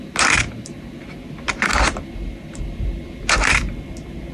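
Three faint, brief clicks and rustles from a hand on an old computer keyboard, each a second or more apart.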